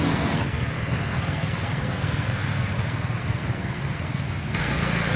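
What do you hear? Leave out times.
Steady background rumble of road traffic, with no calls from the monkeys.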